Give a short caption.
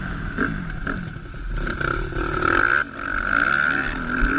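KTM motocross bike engine running hard, its pitch rising and dropping again and again as the throttle opens and closes, with wind rushing over the microphone.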